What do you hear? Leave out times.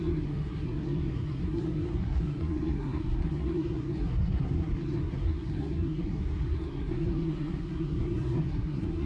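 Jet airliner cabin noise while the plane rolls on the ground at low thrust: a steady engine hum over a low rumble, with a few faint knocks.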